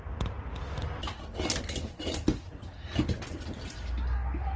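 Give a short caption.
Knife shaving and carving wood on a chopping stump.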